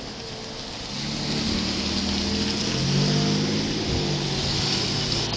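A car driving past close by: its engine note and tyre hiss grow louder from about half a second in and are loudest around the middle.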